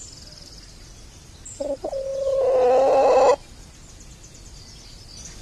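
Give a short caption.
A hen calling.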